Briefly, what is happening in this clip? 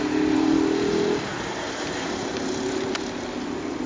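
Jet engines of a twin-engine airliner climbing away after takeoff.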